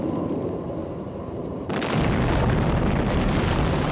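Atomic bomb test blast: a low rumble, then about two seconds in a sudden, louder rushing noise that carries on, the blast wave arriving after the flash.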